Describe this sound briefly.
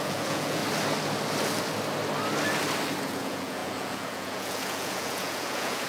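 Twin Mercury 300 outboard motors running at speed, a steady engine drone under the rush of waves, spray and wind.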